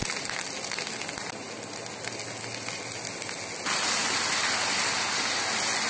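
Chopped garlic sizzling and crackling in hot oil in a frying pan. About three and a half seconds in, a louder, steadier sizzle takes over as ground red chilli paste fries in the oil.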